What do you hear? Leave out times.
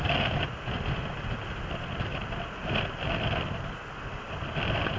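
Kymco Downtown 300i scooter riding in traffic: its single-cylinder engine runs steadily under wind rushing over the microphone.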